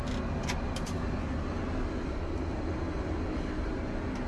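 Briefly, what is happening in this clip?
Steady cabin noise of a Boeing 737-8 in cruise: an even low roar of engines and airflow.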